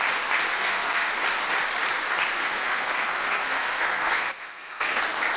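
Audience applauding steadily: dense clapping from many hands. The applause dips for about half a second roughly four and a half seconds in, then picks straight back up.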